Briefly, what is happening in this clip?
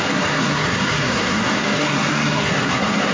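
Steady hum of shipboard machinery and ventilation in an aircraft carrier's hangar bay, with several held tones. It changes abruptly in level and pitch a few times.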